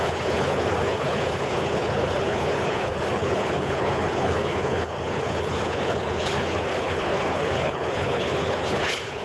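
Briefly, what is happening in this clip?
Steady, loud rushing of wind blowing across an indoor pool, with the water rippling under it.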